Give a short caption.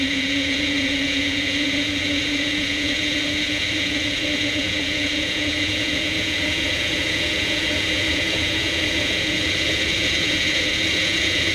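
Steady rush of airflow over a hang glider in flight, heard from a camera mounted on the wing, with a steady low hum underneath that drifts slowly in pitch.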